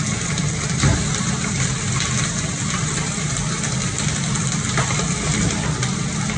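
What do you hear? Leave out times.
Meat sizzling in a large hot stainless-steel pot.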